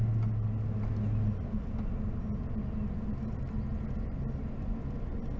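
Engine and road noise inside the cab of a moving truck: a steady low hum that drops away about a second in, leaving a rougher continuous rumble.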